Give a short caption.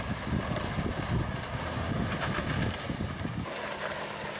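Opel Insignia test car driving on an open test track.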